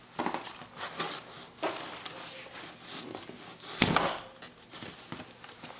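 A plastic Toro leaf blower being worked down into a hole cut in a cardboard disc: a run of knocks, scrapes and cardboard crinkling. The loudest is a thump about four seconds in.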